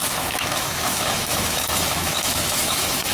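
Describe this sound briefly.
Light drizzle pattering on wet foliage.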